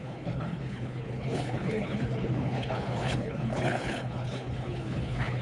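Indistinct voices in a busy ramen shop over a steady low hum.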